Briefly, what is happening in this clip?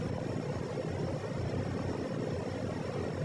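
Tabby kitten purring: a steady low rumble while it is stroked with its eyes closed.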